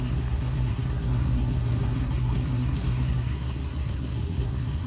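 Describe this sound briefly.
Harley-Davidson Sportster's V-twin engine being started. A short whine comes as the ignition is switched on.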